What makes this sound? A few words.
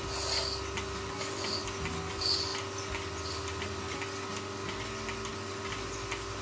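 hand milking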